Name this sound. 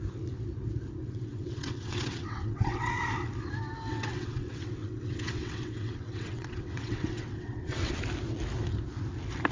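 rooster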